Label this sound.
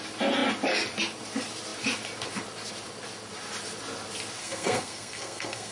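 puppy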